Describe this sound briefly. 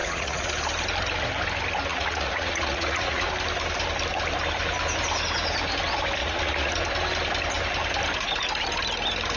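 A small engine running steadily, with a scatter of small clicks and rattles through it.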